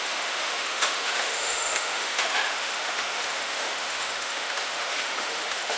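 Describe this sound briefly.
Steady rain falling into a puddle among wet fallen maple leaves: an even hiss with many sharp, separate drop ticks and small splashes.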